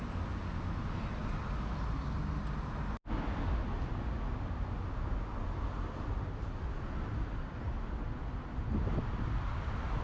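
Steady road traffic noise from cars driving past on a multi-lane street. The sound briefly cuts out about two and a half seconds in.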